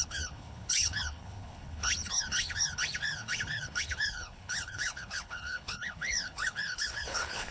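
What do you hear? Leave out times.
Squeaky dog toy squeaked over and over.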